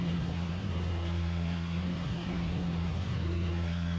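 Steady drone of a DHC-6 Twin Otter's twin PT6A turboprop engines and propellers in cruise descent: a constant low hum with a fainter tone above it that comes and goes, over even rushing noise.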